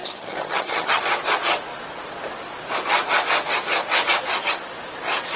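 Hand saw cutting into a tree branch in quick back-and-forth strokes: two runs of strokes, then a couple more near the end.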